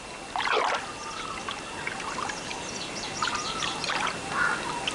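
Pond water splashing and trickling as soft-shell turtles feed at the surface: one louder splash just under a second in, then faint dribbling and lapping.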